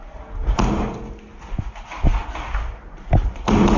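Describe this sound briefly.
An airsoft player's footsteps and scuffs on a debris-strewn concrete floor, with scattered knocks.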